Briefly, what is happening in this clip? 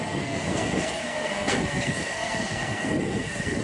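Odakyu electric commuter train running in toward the station platform.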